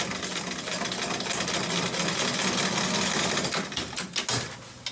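Bernina electric sewing machine stitching steadily through fabric strips, stopping about three and a half seconds in. A few sharp clicks follow, the loudest just before the end.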